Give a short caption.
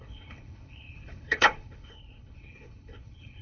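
Sharp metallic clicks of needle-nose pliers working a tightly set cotter pin out of a ball-joint castle nut.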